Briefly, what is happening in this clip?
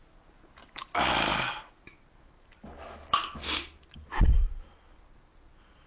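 A man sneezing several times in short, sudden bursts.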